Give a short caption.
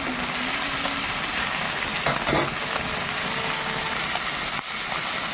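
Small whole fish shallow-frying in hot oil on a flat pan: a steady loud sizzle, with a few scrapes as a metal spatula turns them.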